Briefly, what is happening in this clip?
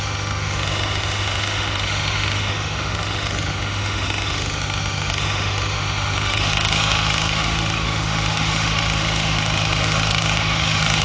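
International Harvester Farmall pulling tractor's engine.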